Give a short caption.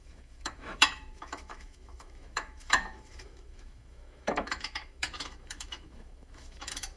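Ratchet wrench clicking and hand tools knocking on metal in scattered bursts as the brake caliper's mounting bolts are tightened, with a few sharper knocks.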